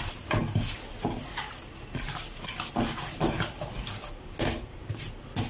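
Hands punching down risen bread dough in an earthenware bowl: a string of soft, irregular slaps and thuds as the air is pressed out of the dough and it is folded over.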